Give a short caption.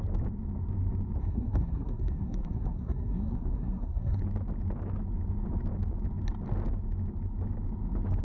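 Steady low rumble of wind buffeting a bike-mounted camera's microphone, with tyre noise on tarmac, while riding a road bicycle. Faint scattered clicks and knocks run through it.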